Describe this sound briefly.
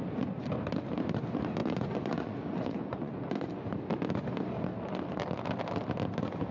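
Aerial fireworks display.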